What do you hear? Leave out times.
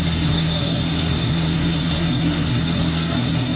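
A steady low hum made of several even tones held together, with a faint hiss above it. There is no speech; it is the background hum of the room or recording setup.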